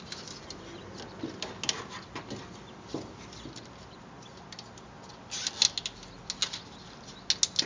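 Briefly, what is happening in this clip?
Scattered light clicks and rustling of hands handling corrugated plastic wire loom and zip ties against a truck's frame.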